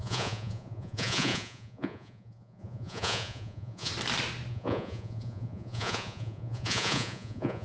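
A deck of playing cards being shuffled by hand: short bursts of rapid card riffling, about one a second.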